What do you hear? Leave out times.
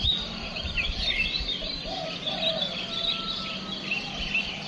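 Many small birds chirping and twittering together: quick high chirps over lower, repeated calls.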